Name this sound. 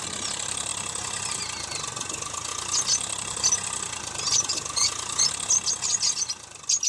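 bird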